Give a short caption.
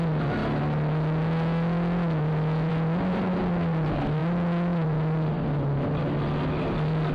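Rally car engine heard from inside the cabin, driven hard on a stage: its note climbs and drops again and again as the car goes up and down the gears.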